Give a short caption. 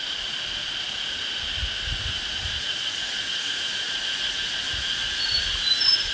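Steady insect chorus.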